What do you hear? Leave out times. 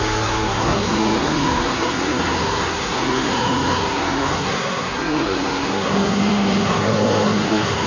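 A cast-iron 426 Hemi V8 running steadily on an engine dynamometer, fed by twin genuine Hemi carburettors.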